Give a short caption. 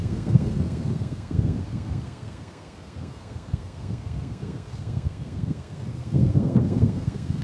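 Wind buffeting the camera microphone in uneven low gusts that come and go.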